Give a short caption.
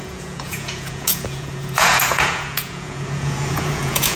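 Kitchen knife slicing cooked pumpkin.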